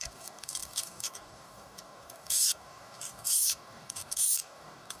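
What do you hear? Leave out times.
A small carbide router bit is rubbed across a DMT credit-card diamond sharpening plate in three short scraping strokes.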